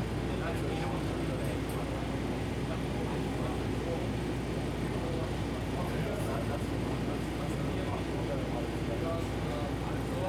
Toronto Division, ON, Canada - Ferry to Toronto Islands
Recorded on the Sam McBride ferry to Toronto Islands, leaving mainland ferry terminal and arriving at Centre Island terminal.